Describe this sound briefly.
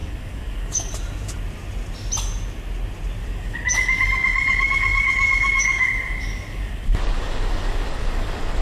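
Bird calls: a few short high chirps.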